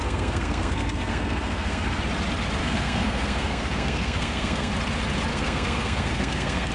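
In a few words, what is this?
rice thresher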